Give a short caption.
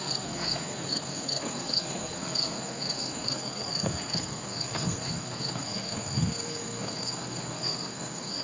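Insects calling.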